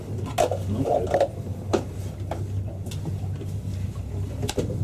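Scattered light knocks and clinks of cups being handled, about six, most in the first half, over a steady low hum of the boat's engine.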